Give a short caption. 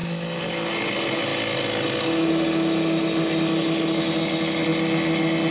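Handheld power cutter with a blade for tile running with a steady motor whine, its pitch and load shifting several times.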